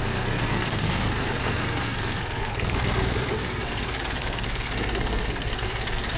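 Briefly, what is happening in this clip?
David Brown 780 tractor's diesel engine running as it is driven, heard close from the driver's seat; the engine note steps up and down several times as the revs change.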